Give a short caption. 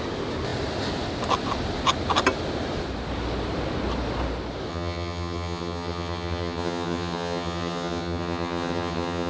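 Steady wash of sea waves on the shore with wind.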